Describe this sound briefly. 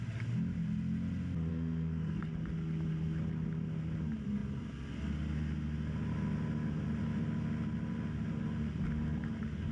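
Motorboat engine running at a steady speed under way.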